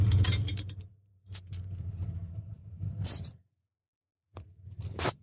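Steel tow chain and hook clinking and rattling in short bursts as they are handled at the truck hitch, over the low steady hum of a pickup truck's idling engine. The sound cuts out abruptly twice.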